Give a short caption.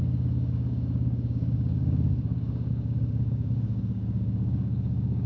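Touring motorcycle engine running at low revs while the bike slows and makes a U-turn.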